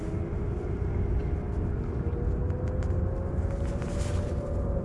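A distant engine droning over a steady low rumble, its pitch rising slowly around the middle, with a few faint clicks.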